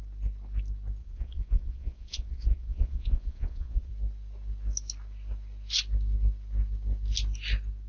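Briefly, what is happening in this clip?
Computer mouse and keyboard clicking.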